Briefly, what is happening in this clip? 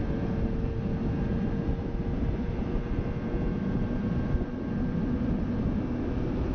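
Simson 50 cc two-stroke moped engine running under way at a steady cruising pace.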